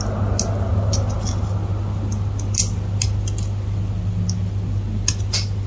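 Small scissors snipping thin clear plastic: a dozen or so faint, sharp clicks at irregular intervals, the sharpest about three seconds in, over a low steady hum.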